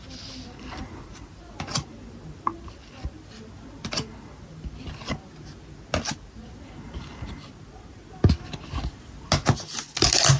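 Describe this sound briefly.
Trading cards and foil card packs being handled: scattered rustles and clicks.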